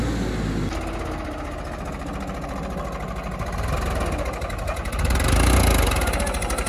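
Mahindra 395 DI Turbo tractor's diesel engine running hard under throttle while the tractor turns in tight circles on soft ground. It grows louder about five seconds in.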